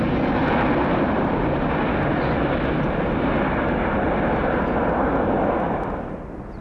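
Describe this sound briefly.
Boeing 767's twin jet engines at take-off thrust: a loud, steady roar as the airliner lifts off and climbs past.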